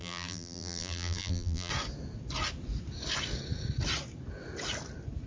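A cow being milked by hand: short hissing squirts of milk hitting a pail, about two a second, in an uneven rhythm.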